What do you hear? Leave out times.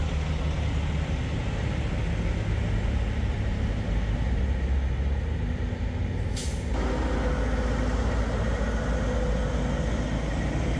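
Big-rig diesel engines running as semi trucks roll slowly past.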